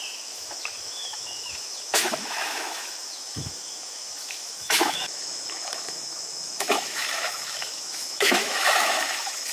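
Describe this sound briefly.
Long bamboo pole striking and pushing through lake water as a bamboo raft is poled along.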